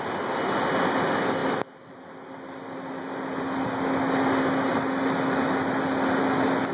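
Steady rushing airport background noise on a phone microphone, with a steady low hum running through it. The noise drops away suddenly about two seconds in, then slowly builds back up.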